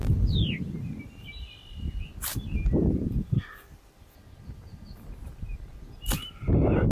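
Wind rumbling on the microphone, with a bird chirping about half a second in. Two sharp clicks come about two and a half and six and a half seconds in; the later one is a golf club striking a ball.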